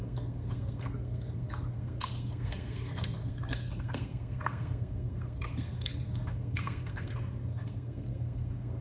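A person chewing a mouthful of chili cheese dog close to the microphone: faint, irregular mouth clicks and smacks, many short ones throughout.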